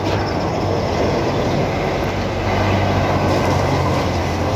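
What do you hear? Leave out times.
Steady street traffic noise.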